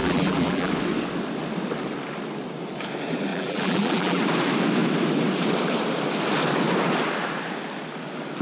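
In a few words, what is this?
waves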